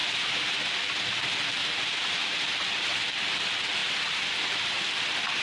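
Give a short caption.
Hail storm: hailstones and rain pelting the ground in a steady, dense patter, with scattered sharper ticks.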